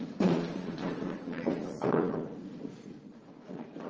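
A few sharp knocks and thumps, the loudest about half a second in and two more around two seconds in, over a noisy background.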